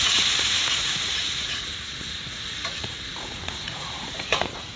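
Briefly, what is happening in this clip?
Stir-fried vegetables, a heap of bean sprouts and shredded leek, sizzling steadily in a frying pan over a wood fire, with a few sharp clicks and taps.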